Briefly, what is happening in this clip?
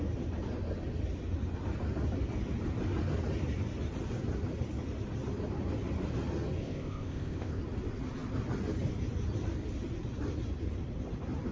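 Freight train's covered hoppers and tank cars rolling past, steel wheels on rail making a steady rumble.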